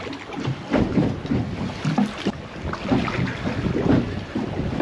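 Wind buffeting the microphone and choppy water slapping against a small boat's hull, with irregular low thumps, the sharpest at the start and near the end.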